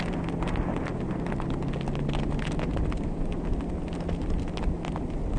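Freezing rain ticking irregularly on surfaces close to the microphone, over a faint steady low hum that fades out near the end.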